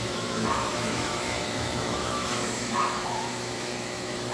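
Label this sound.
dog clippers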